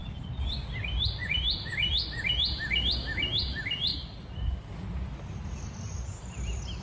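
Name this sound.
bird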